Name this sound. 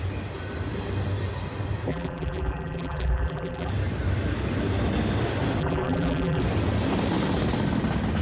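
freight train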